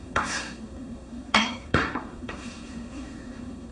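A ceramic bowl and a kitchen knife knocking and clinking against a wooden cutting board as chopped chillies are moved into the bowl. There are three sharp knocks: one about a third of a second in, then two close together around one and a half seconds in, the first of these with a short ring.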